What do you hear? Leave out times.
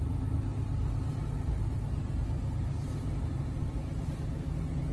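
Semi truck's diesel engine running as the truck creeps along at low speed, heard from inside the cab as a steady low hum.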